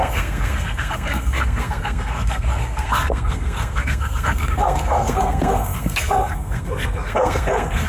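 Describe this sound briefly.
Dogs wrestling in play, panting.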